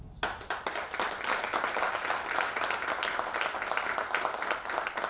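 Audience applauding: a dense run of many hand claps that starts about half a second in.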